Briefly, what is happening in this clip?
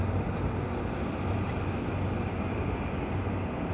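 Steady distant jet engine noise from an airliner taxiing at an airfield: an even rush with a low hum underneath, unchanging throughout.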